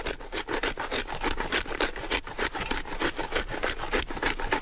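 Hand pepper mill grinding peppercorns: a rapid, even run of gritty clicks, many a second.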